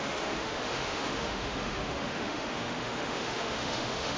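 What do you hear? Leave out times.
Waves breaking and surf rushing, a steady wash of noise, with wind buffeting the microphone.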